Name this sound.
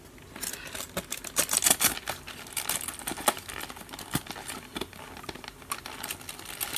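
advent calendar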